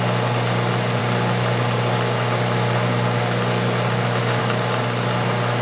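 Metal lathe running steadily with a low hum while turning a small steel pin, with a few faint ticks about four to five seconds in.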